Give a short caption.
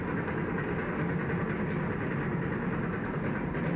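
Single-tube fabric reversing machine running with a steady mechanical hum and hiss.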